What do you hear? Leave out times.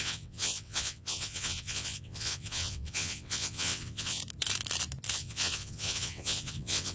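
A hand pressing and crushing a slab of pastel clay balls with a dried pink crust.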